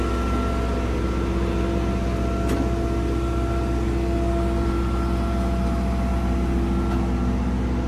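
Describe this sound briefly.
A steady machine drone: a constant low hum with an unchanging pitched whine over it, from a motor running at fixed speed.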